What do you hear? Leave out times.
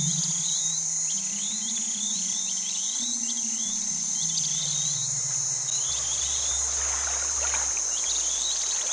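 Insect chorus.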